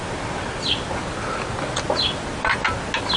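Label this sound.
bird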